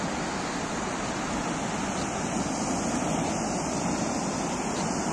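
Sea surf breaking and washing up a sandy shore in a steady, continuous roar.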